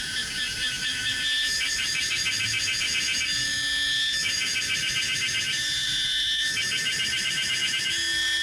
Lane 水上, Puli Township - Cicadas sound
Hot weather, Cicadas sound
Zoom H2n MS+XY